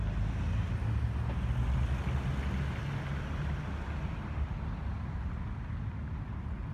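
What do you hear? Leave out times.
Road traffic on a city avenue: cars and pickup trucks driving past over a steady low rumble.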